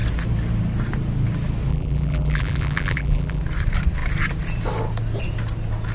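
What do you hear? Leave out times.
Aluminium foil crinkling in irregular crackles as it is pressed and folded over the mouths of paper cups, with a steady low hum underneath.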